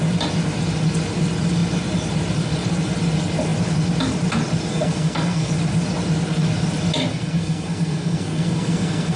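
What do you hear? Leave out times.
Food sizzling in a pan as it is stirred, with a steady frying noise and a dozen or so sharp clicks of a utensil against the pan at irregular moments.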